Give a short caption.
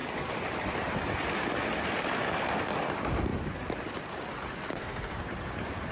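Many fireworks and firecrackers going off across a town at once: a continuous crackle of overlapping pops and bangs, with sharper single bangs standing out now and then.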